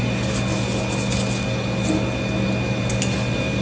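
Steady low hum with faint background room noise; no distinct events.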